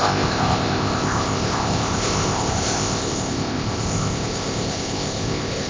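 Steady hum and hiss of running machinery, with no strokes or rhythm and an even level throughout.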